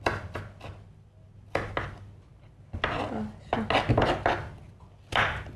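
Knife chopping an onion finely on a cutting board: irregular knocks in small clusters, with the sharpest single chop about five seconds in.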